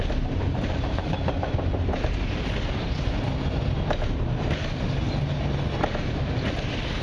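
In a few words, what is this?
freight train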